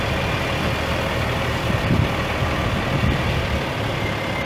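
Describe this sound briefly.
Caterpillar C12 straight-six diesel in a Peterbilt 377 semi truck idling.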